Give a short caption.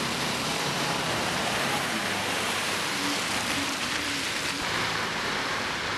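Steady road traffic noise, a continuous wash of passing cars.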